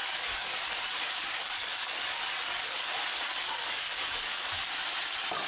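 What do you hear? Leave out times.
Beef strips, snow peas, bell pepper and onion sizzling steadily in a stainless-steel skillet on high heat.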